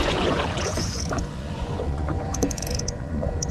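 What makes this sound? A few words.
boat motor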